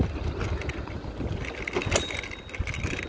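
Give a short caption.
Mountain bike rolling fast over a dirt forest trail: knobby tyres crunching on the dirt, the bike rattling over bumps, and wind rumbling on the camera microphone.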